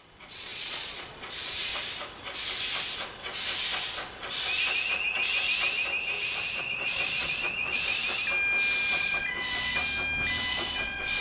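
Narrow-gauge steam locomotive Excelsior hauling its train, its exhaust chuffing in hissing beats that quicken from about one to about two a second. A blast on its steam whistle starts near the end.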